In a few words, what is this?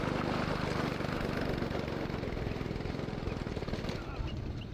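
go-kart engine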